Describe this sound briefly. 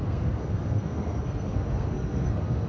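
R68/R68A subway train running with a steady low rumble of wheels on rail.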